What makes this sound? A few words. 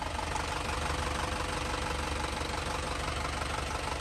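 diesel engine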